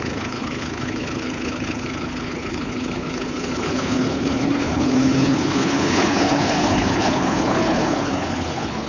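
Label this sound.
bus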